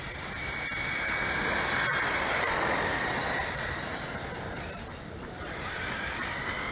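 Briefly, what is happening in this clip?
Radio-controlled model cars running on brick paving: a high whine with hiss that swells and fades as they speed up and pass.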